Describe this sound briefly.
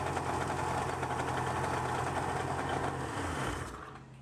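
Polaris SL 750 jet ski's three-cylinder two-stroke engine running steadily, freshly rebuilt and on its first run.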